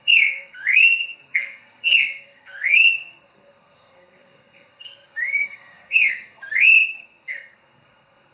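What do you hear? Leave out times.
Caged pelanduk semak (a babbler) singing in full voice: three bursts of clear, slurred whistled notes, six to eight notes each, with short pauses between them. A faint steady hum lies underneath.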